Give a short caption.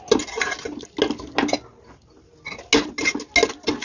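Steel ladle stirring and scraping thick frying masala in a metal pot, with irregular clicks and knocks of the ladle against the pot and a light sizzle.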